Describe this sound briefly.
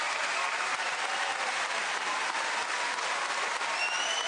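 Large audience applauding steadily: a standing ovation.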